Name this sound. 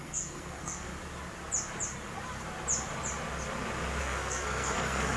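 bird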